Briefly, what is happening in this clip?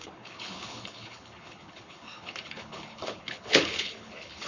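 Crinkly rustling of a plastic potting-soil bag as soil is tipped into a plastic plant pot.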